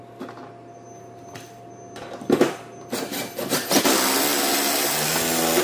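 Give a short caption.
Cordless drill driving screws through a baseboard heater's metal housing into the wall, in several short runs.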